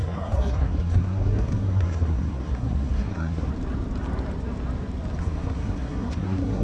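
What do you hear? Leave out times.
Outdoor ambience of a crowd: wind rumbling on the microphone, with faint chatter of people around and a few light clicks.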